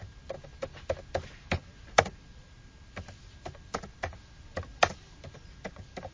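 Computer keyboard being typed on: irregular keystrokes, about three a second, some louder than others.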